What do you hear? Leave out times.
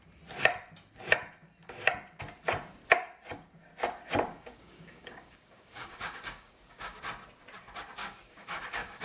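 Chef's knife chopping on a wooden cutting board.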